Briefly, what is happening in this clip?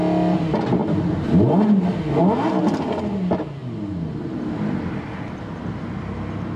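Lamborghini Huracán LP610-4's 5.2-litre V10, in Strada mode, revved repeatedly in neutral while parked.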